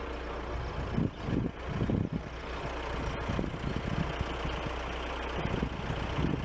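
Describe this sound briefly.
A motor vehicle engine running steadily.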